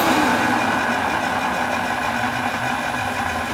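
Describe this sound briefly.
Wyze robot vacuum running: a steady whir of its fan and spinning brushes.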